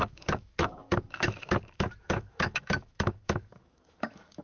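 Cleaver chopping spring onions on a thick wooden chopping board: quick, even knocks about three or four a second. They stop a little past halfway, and a few lighter taps follow near the end.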